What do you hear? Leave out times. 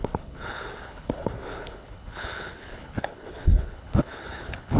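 Breathing or sniffing close to the microphone.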